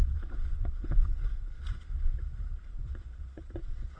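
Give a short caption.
Footsteps crunching and snapping on dry leaf litter and twigs, with gear rattling and a low rumble from a jostled body-worn camera.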